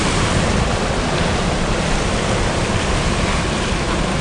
East Lighthouse, Battery Parade, Whitby, UK - east pier ... outgoing tide ...
east pier ... outgoing tide ... lavalier mics on T bar on fishing landing net pole ... over the side of the pier ...
8 March